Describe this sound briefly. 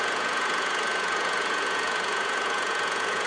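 8mm film projector running: a steady mechanical whirr with a constant tone throughout, no change in pace or level.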